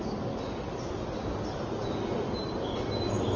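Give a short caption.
Outdoor background of a small songbird singing.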